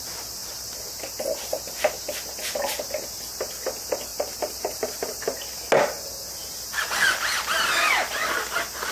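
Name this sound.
spray bottle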